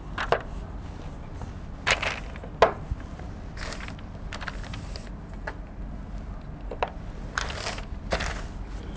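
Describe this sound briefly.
A large paper chart being handled and pressed flat against a whiteboard: scattered rustling and scraping of paper with a few sharp taps and knocks, over a low steady hum.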